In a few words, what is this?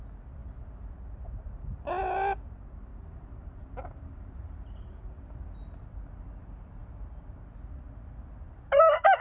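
rooster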